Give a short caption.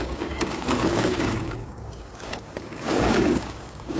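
Electric motor and geartrain of an Associated Electrics Element Trailrunner RC crawler whining in repeated short bursts of throttle, stopping and starting as it works through a rough, muddy trail section.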